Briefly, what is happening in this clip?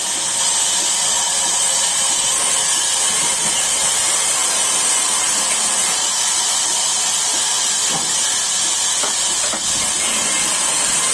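Large vertical sawmill band saw running and cutting through a slab of log: a steady, high-pitched hiss of blade and wood with the machine's drone beneath, and a few faint knocks of timber being handled.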